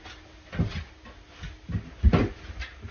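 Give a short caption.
Lumber and tools being picked up and handled.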